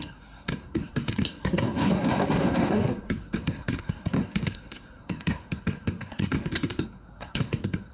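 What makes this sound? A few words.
popcorn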